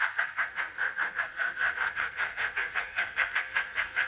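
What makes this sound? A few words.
model locomotive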